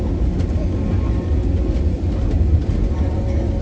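Tram running: a steady low rumble with a steady hum over it.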